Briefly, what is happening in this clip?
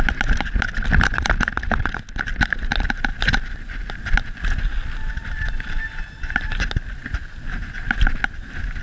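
Mountain bike descending a rooty dirt trail at speed: a constant rattle of sharp clicks and knocks as the wheels and frame hit the roots, over a low rumble of tyres and wind on the microphone and a steady high hum.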